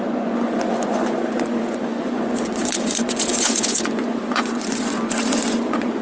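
A can of expanding foam being handled and readied in gloved hands: a quick cluster of clicks and rattles about two and a half seconds in, then a short rustling hiss, over a steady low hum.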